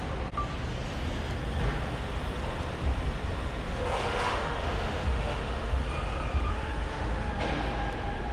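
Steady background noise of a large, busy exhibition hall: a low rumble under indistinct murmuring voices.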